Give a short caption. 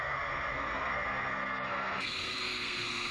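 Kawasaki Ninja 1000's inline-four engine under hard acceleration, its pitch climbing and dropping back several times as it shifts up through the gears, over heavy wind rush on the microphone.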